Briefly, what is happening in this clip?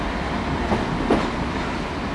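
Irish Rail 22000 Class diesel railcar approaching slowly over station pointwork, its wheels clacking irregularly over rail joints and crossings above a steady running rumble.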